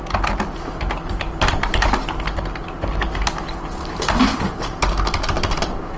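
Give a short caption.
Typing on a computer keyboard.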